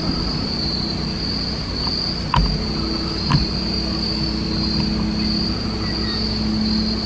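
Steady chorus of crickets, a continuous high trill. Two sharp clicks about a second apart cut in near the middle, the first louder.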